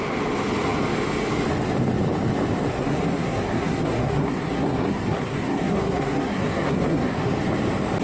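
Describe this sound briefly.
Steady running of an aircraft turbine engine: a dense, even rush with a thin high whine held above it.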